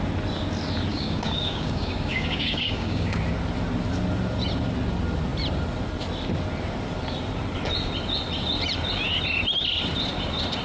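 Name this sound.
bird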